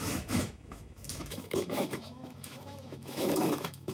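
Utility knife slitting the packing tape along a cardboard box's seam: faint scraping cuts, with a sharp click just under two seconds in.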